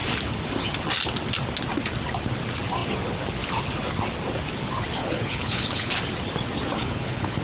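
A dog picking berries off a bramble with its mouth: faint, scattered small clicks of chewing and leaf rustle.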